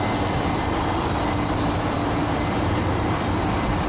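Steady low outdoor rumble and hiss, with a faint steady hum underneath.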